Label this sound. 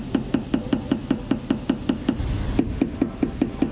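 hammer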